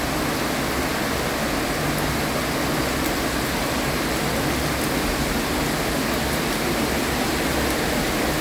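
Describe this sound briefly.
Rain falling in a steady, even hiss, with a couple of faint sharp ticks.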